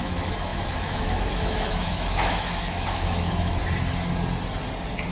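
A motor vehicle's engine running close by in street traffic, a steady low rumble, with a brief louder rush about halfway through.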